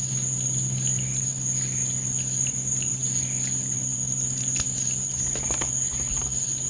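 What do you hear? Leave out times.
Crickets trilling in a continuous high, even chorus over a low steady hum.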